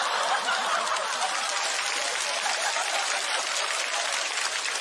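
Studio audience applauding and laughing in response to a punchline, loudest at the start and slowly dying down.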